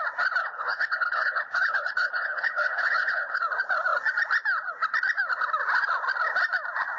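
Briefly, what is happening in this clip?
Dense, unbroken chorus of many animals calling at once: short quick calls that slide in pitch and overlap without a break.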